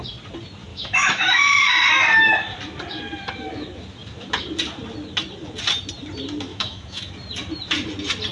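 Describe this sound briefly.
Chickens calling.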